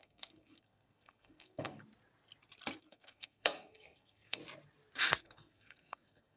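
Wooden spoon stirring and scooping soft, overcooked boiled beans in their cooking liquid in a metal pressure-cooker pot: irregular wet squishing and sloshing with a few sharper knocks, the loudest about three and a half seconds in.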